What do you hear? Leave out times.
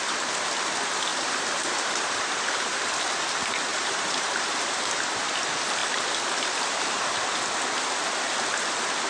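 Shallow stream current running over rock: a steady, even rush of water with faint small ticks.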